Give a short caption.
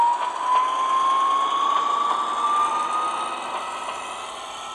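Gauge 1 model Köf II shunting locomotive pulling away with two wagons: its running sound climbs steadily in pitch as it picks up speed, with a string of sharp clicks from the wheels on the track early on, and fades as it leaves.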